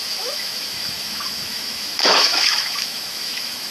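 A small toy foil kayak dropped into a pond: one sudden splash about two seconds in that trails off over half a second. A steady high-pitched whine sits in the background throughout.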